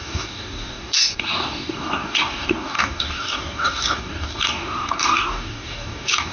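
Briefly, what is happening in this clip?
A person chewing and biting boiled octopus tentacle, with many short wet mouth clicks and smacks.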